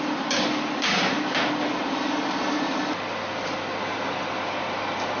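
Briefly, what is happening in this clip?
A baking tray being put into a home oven.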